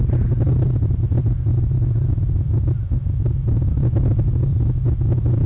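Steady loud low rumble of wind buffeting an outdoor camera microphone, with scattered light crackles.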